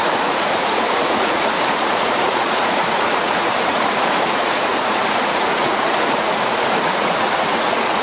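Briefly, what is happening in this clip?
Mountain stream rushing and splashing over boulders in small cascades, a steady loud wash of white water.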